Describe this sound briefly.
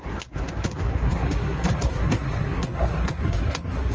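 Sportfishing boat's engine running with a steady low drone.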